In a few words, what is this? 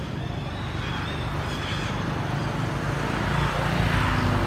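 engine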